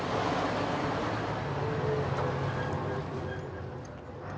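An old Mercedes-Benz diesel lorry driving past at close range. Its engine and tyre noise is loudest a second or two in, then fades away.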